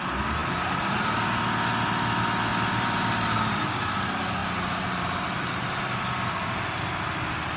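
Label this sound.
truck engine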